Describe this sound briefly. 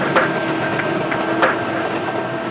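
Electric commuter train running along an elevated track.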